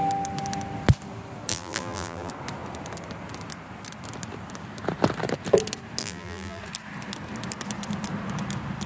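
The last note of a vintage Stella mandolin rings for about a second and stops, followed by a knock. After that come scattered sharp pops and crackles of a campfire, with a short cluster of knocks from the phone being handled about halfway through.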